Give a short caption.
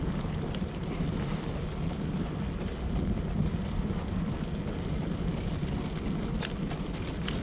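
Wind rushing over the microphone of a moving bike: a steady deep rush.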